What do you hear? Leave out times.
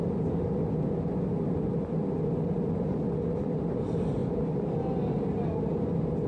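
Airbus A319 cabin noise in flight: the steady drone of airflow and the CFM56 engines, heard from a window seat, with a faint tick now and then.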